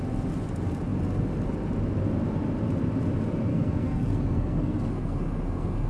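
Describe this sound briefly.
Car driving along a snowy road, heard from inside the cabin: steady engine and tyre noise.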